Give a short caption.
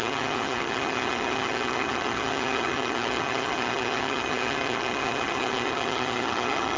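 Engine of heavy machinery running at a constant speed.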